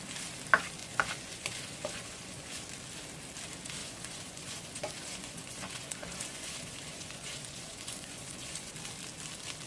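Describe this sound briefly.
Frozen cooked rice sizzling in garlic butter in a non-stick frying pan over high heat, stirred with a spatula, with a steady hiss and scattered sharp taps of the spatula on the pan.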